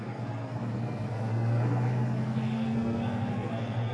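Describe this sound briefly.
Cars driving slowly over cobblestones through a gateway.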